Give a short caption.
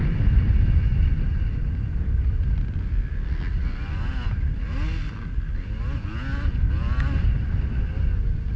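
Pre-1985 vintage motocross bike's engine, ridden hard, revving up and down as the rider works the throttle and gears, with a heavy low rumble.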